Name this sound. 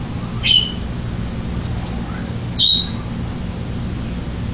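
bird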